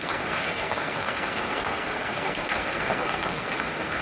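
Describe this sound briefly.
Egg and noodles sizzling in hot oil in a Lodge cast iron skillet: a steady fine crackle with a few louder pops.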